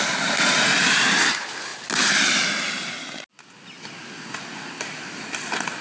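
Skate wheels rolling on pavement and building up, then one sharp, loud landing impact about two seconds in, with the rolling fading after it. The sound cuts off suddenly about a second later, leaving quieter background with a few light clicks.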